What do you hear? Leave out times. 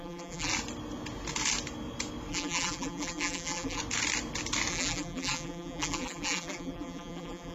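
Rubik's Cube layers being turned by hand.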